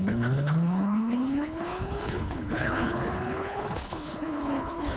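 Chihuahua giving a drawn-out, angry growling howl: a long tone rising in pitch over the first two seconds, then held steady, breaking off and starting again twice.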